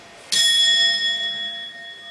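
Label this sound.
clock bell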